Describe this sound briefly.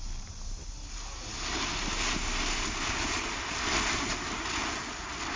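A small 16 mm Chinese ground firework fountain burning: a dense spray hiss full of popping and crackling from its bursting stars, with a few louder pops.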